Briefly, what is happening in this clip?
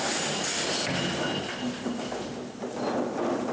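A net bundle of wooden picture frames being dragged over a hard floor, scraping and clattering with many irregular knocks.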